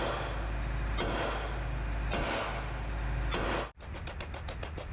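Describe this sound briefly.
An oxygen lancing rod burning into a stuck steel boom pin, a harsh steady hiss over a low hum.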